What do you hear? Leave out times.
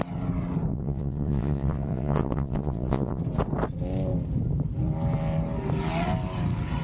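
A motor vehicle's engine running steadily, with wind noise on the microphone.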